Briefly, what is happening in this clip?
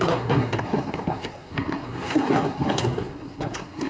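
Irregular clicks, taps and light knocks from handling the inside of a Scheppach HS100S table saw: the handwheel being turned to tilt the motor and blade assembly, and the parts knocking against the plastic housing.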